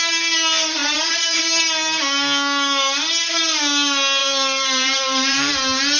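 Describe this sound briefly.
Milwaukee 12 V oscillating multi-tool cutting through timber floorboards: a steady high buzz whose pitch dips and recovers again and again as the blade bites into the wood.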